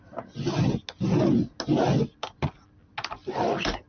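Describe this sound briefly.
Paper trimmer's blade carriage sliding along its rail in several short strokes as black cardstock is scored, with sharp plastic clicks.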